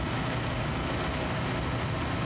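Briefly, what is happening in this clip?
Cold-room condensing unit with a Bitzer semi-hermetic compressor running with a steady hum, after its refrigerant charge has been topped up.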